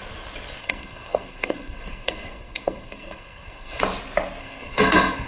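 Wooden spatula stirring diced tomato and onion cooking in oil in a pot, with soft sizzling and short scrapes of the spatula against the pot. A few louder scrapes come near the end.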